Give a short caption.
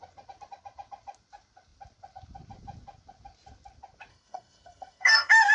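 Chickens clucking in quick runs of short notes.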